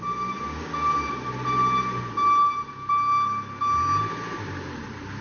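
Moffett M5000 forklift's backup alarm beeping about twice a second as it drives in reverse, over its Kubota V2203 four-cylinder diesel engine, whose speed rises and falls. The beeping stops about four and a half seconds in.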